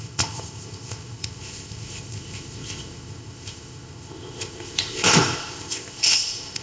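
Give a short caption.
Small metal screws, standoffs and a hex driver clicking and tapping against the frame plates as screws are driven in during drone-frame assembly. The taps are scattered.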